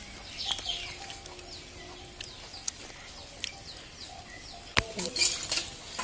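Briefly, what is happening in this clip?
Small birds chirping now and then.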